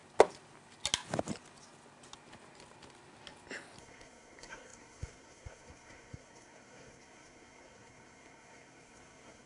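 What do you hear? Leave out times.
Wrenches and other hand tools clicking and clinking on a diesel engine's metal fuel injector lines and fittings as they are loosened for removal.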